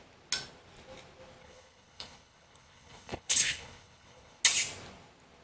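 Ramen noodles slurped off chopsticks twice in a row, each a loud hissing slurp of about half a second. Before that, a few light clicks of the chopsticks against the bowl.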